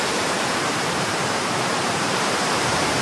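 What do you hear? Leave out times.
Strong storm wind rushing through trees, a steady roar of noise.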